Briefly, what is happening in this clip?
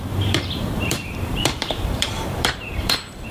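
Hand hammer striking a red-hot railroad spike on a steel anvil in quick runs of sharp blows with short pauses between, bending the stepped-down end down over the anvil's edge.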